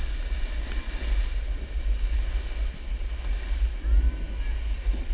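Wind buffeting an action camera's microphone: a steady low rumble with an even hiss above it.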